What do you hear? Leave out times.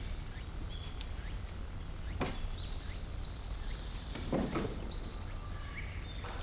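Steady, high-pitched chorus of summer insects, with a few short bird chirps and a few soft knocks.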